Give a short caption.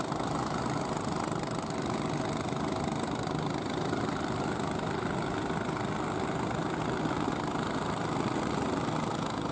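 Motors of wooden fishing boats running steadily, mixed with the wash of choppy sea.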